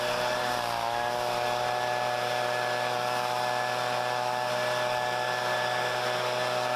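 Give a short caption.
Echo PB-2520 two-stroke handheld leaf blower running just after a cold start.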